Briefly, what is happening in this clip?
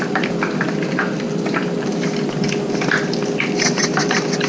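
Hot oil crackling and sizzling in a frying pan after battered fish has been pan-fried, with irregular pops and clicks throughout, under a faint steady hum.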